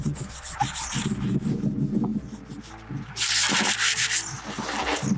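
Sanding the glaze off a painted pipe's surface in repeated rubbing strokes, getting it smooth for clamping on ultrasonic flow-meter transducers. The strokes ease off a little past the middle, then come loudest for about a second before thinning out near the end.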